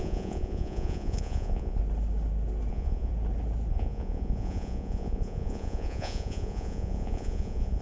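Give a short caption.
Inside a KMB bus cabin while the bus is under way. The engine gives a deep, steady rumble, and a drivetrain whine rises in pitch in steps as the bus accelerates. Panels and fittings rattle and knock throughout.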